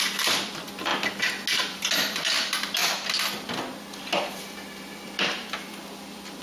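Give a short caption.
A cordless drill-driver running on a mower deck's idler arm bolt in short bursts, among clicks and clanks of metal parts being handled.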